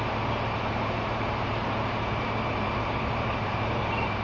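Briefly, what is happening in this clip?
Steady noise of freeway traffic and running vehicle engines.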